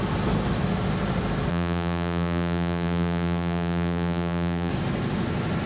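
A vehicle's engine running with a steady low hum and road noise, heard from inside the cabin while driving.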